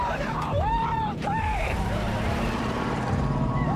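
Old pickup truck's engine running as it pulls away, with a woman's repeated anguished cries over it, rising and falling in pitch, heard from the TV episode's soundtrack.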